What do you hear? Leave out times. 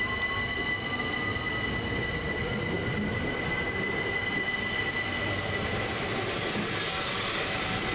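Southern Class 377 Electrostar electric multiple unit running past along the platform, its wheels rumbling on the rails. A steady high-pitched whine runs throughout.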